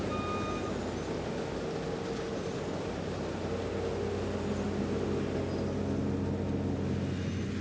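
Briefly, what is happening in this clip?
New Holland TC5.90 combine harvester running while harvesting barley: a steady engine drone under a broad mechanical rush.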